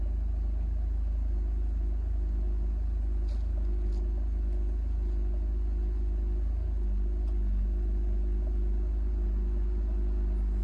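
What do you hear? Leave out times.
2017 Honda Accord coupe's 3.5-litre V6 with a Borla axle-back exhaust, remote-started.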